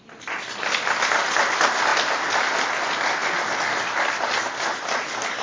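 Audience applauding: many people clapping in a steady patter that starts about half a second in, after a short hush, and eases a little near the end.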